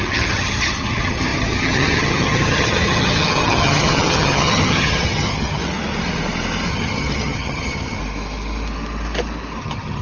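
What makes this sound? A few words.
vehicle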